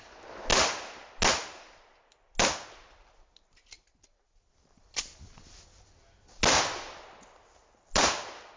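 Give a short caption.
Dan Wesson PM7 .45 ACP 1911 pistol fired close to the microphone in a stage course of fire.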